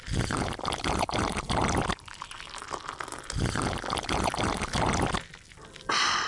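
Liquid being poured into a glass, splashing and dripping in two spells, then a short brighter pouring sound near the end that cuts off suddenly.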